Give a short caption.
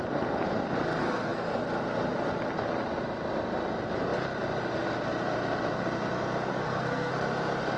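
Motorcycle engine running at a steady cruise, heard from on the moving bike, with wind and road noise; its pitch drifts gently up and down as the speed changes.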